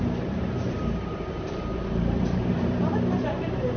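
Cabin sound of a 2012 New Flyer C40LF CNG city bus under way: its natural-gas engine and drivetrain give a steady low drone, which grows stronger about two seconds in.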